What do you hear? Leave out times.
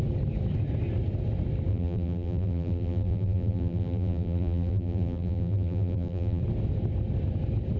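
A train running at steady speed, heard from on board: an even low rumble with a faint steady hum above it, unchanging throughout.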